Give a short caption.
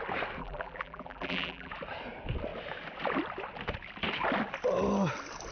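Hands splashing in icy lake water and breaking up a thin sheet of surface ice: many short splashes and cracks.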